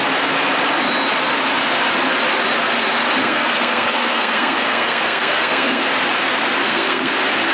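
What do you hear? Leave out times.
O gauge model steam train running on the layout's track: a steady, unbroken running noise.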